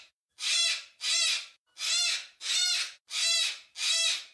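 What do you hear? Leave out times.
Yellow-crested white cockatoo screeching.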